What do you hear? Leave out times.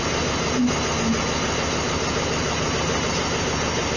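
Hoover Dynamic 1400 front-loading washing machine running a wash, with a steady hum from the motor and turning drum.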